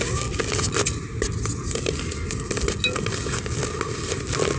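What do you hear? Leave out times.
A hard block of multani mitti (Fuller's earth) being crumbled by hand into a clay pot: a dense run of small crunches and crackles, with a few louder sharp snaps as pieces break off.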